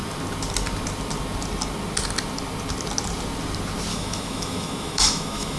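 Typing on a computer keyboard: scattered faint key clicks, with one louder click about five seconds in.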